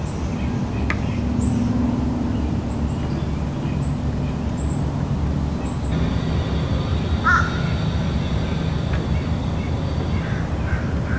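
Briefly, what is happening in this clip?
Wooded-yard ambience.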